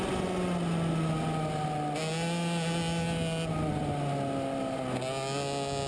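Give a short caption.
A 100cc racing kart's two-stroke single-cylinder engine at speed, heard from the driver's seat.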